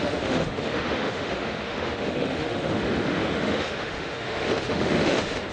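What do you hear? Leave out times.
Wind buffeting the microphone: a steady rushing noise that swells and dips.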